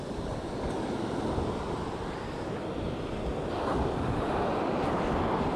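Surf breaking and washing up the sand, with wind buffeting the microphone in low rumbles; the wash swells louder about four seconds in.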